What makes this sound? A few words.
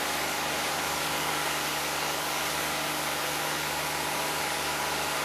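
sawmill engine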